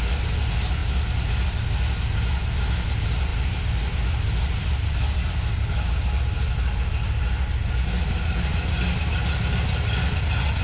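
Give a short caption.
A 1971 Dodge Demon's 318 V8 idling steadily, warming up after its first start in a year.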